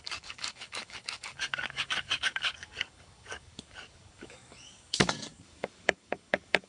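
A wooden spice mill grinding in quick, rasping clicks for about three seconds. After a short pause, a small knife chopping garlic on a wooden tabletop: one loud knock, then a run of sharp taps, about five a second.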